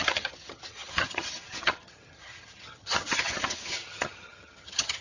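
Sheets of paper rustling and crinkling as they are shuffled and flapped by hand, in uneven bursts that stop abruptly near the end.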